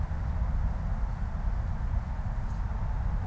Moorlinse, Berlin Buch - near the pond, ambience
17:19 Moorlinse, Berlin Buch